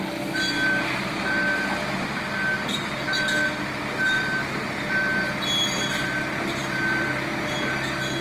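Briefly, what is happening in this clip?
JCB 135 skid steer's diesel engine running steadily, growing fainter as the machine moves away.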